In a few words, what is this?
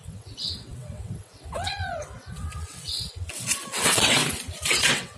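kitten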